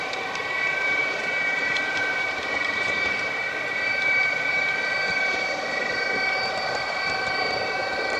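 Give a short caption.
H0-scale electric model train running on the track.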